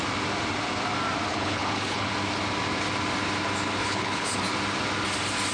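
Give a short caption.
Steady hum of commercial kitchen ventilation.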